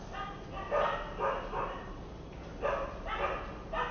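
An animal's short, pitched yelping calls, about six of them, some in quick pairs with gaps between.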